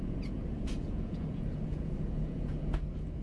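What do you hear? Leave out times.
Cabin noise inside an Airbus A321 taxiing on the runway.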